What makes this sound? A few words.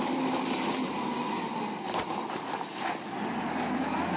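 forklift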